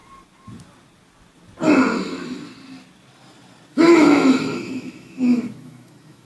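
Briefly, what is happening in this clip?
A man hawking and clearing his throat loudly.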